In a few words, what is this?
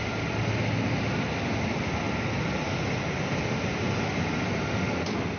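tractor engine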